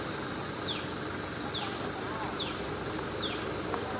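Steady high-pitched drone of insects, with a short falling whistle repeated about once a second.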